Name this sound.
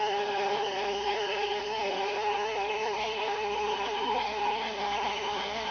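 heater fan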